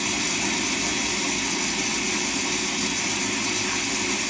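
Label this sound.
table saw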